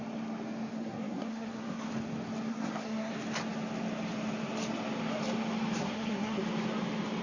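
BMW 7 Series sedan's engine idling steadily as a low, even hum, with a few light clicks in the middle.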